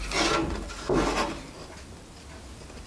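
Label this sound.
wooden boards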